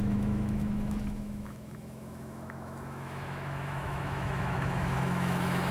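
1988 Callaway Twin Turbo C4 Corvette's twin-turbo V8 running under power, heard from inside the car for the first couple of seconds. It then sounds from trackside as the car approaches, getting steadily louder toward the end.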